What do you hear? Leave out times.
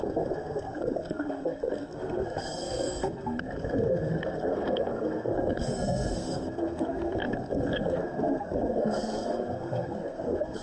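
Underwater sound of a scuba dive: a steady low rush of water.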